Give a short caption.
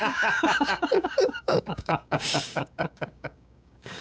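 Laughter: quick repeated bursts of chuckling and snickering that break off briefly a couple of times.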